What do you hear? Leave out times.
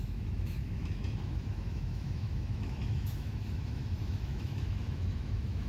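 Freight train of double-stack container cars rolling past at close range.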